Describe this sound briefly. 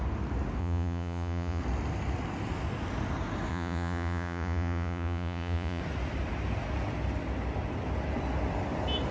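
Street ambience at night: a steady low rumble of road traffic passing nearby.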